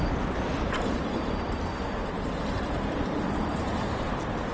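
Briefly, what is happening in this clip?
Street traffic noise around a moving bicycle.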